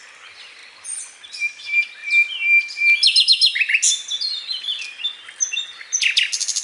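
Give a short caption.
Several songbirds singing.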